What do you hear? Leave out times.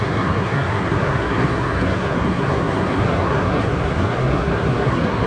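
Caterpillar Challenger MT765D rubber-tracked tractor working under load: its diesel engine runs steadily while its tracks and the 4 m Farmtec rotary spading plough churning the soil behind it add a dense, even noise.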